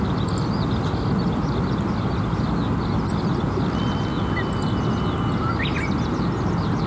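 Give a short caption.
Riverside ambience: the steady rush of a shallow, stony river, with scattered short, high bird calls and chirps over it and a couple of brief thin whistles.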